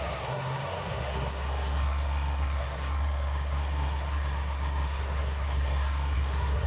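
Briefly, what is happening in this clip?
New Holland skid steer engine running steadily while the machine moves snow with its bucket.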